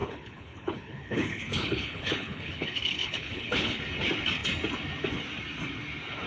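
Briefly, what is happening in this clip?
Passenger train hauled by a WAP-4 electric locomotive rolling past close by: steady rolling noise with wheels clicking over rail joints.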